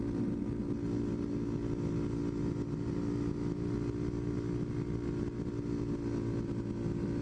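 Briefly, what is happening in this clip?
Kawasaki KLX250SF's single-cylinder four-stroke engine through a Muzzy aftermarket exhaust, running steadily at road speed with wind rush.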